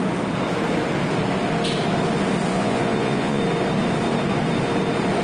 Record by H4n. You can listen constant noisy from machines, people talking and laughting
Brazil, 5 December 2013